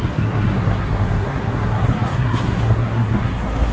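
Steady street traffic noise with a low engine hum from motor vehicles running nearby, and a few faint ticks late on.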